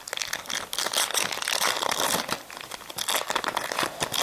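Foil wrapper of a Bowman trading card pack being torn open and crinkled in the hands: a quick, irregular run of crackles and rips.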